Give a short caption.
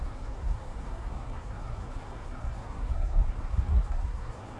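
BMW M550i's twin-turbo V8 idling as the car creeps under remote-control parking, with a gusty low rumble underneath.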